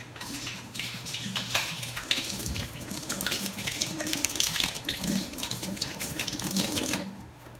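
Kitchen tap running into a stainless-steel sink while hands are washed under the stream. The water stops near the end.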